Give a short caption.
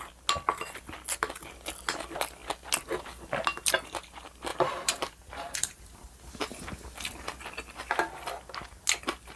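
Close-miked eating: chewing and crunching of rice and kimchi, with many small clicks and clinks of a wooden spoon and chopsticks against ceramic bowls and plates.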